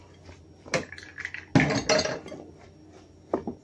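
Utensil clinking and knocking against a mixing bowl while ground pork meatball mixture is stirred: a sharp knock about a second in, a louder clatter near the middle, and a couple of light ticks near the end.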